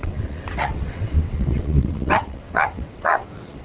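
A dog barking three times, about half a second apart, in the second half.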